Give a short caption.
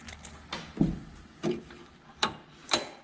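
Hand tools and small metal parts clicking and clinking, about eight sharp, irregularly spaced clicks, while a choke cable is fitted to the control bracket of a Kawasaki V-twin mower engine.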